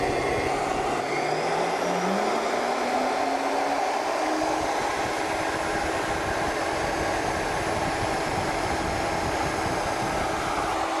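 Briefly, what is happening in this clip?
Merax FE-50 magnetic-base drill's electric motor running free, with the annular cutter spinning in the air.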